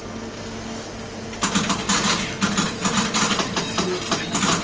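Pinball machine in play, with a steady low hum under it. Somewhat under two seconds in, a fast, irregular run of sharp mechanical clacks starts as the flippers fire and the ball strikes the playfield.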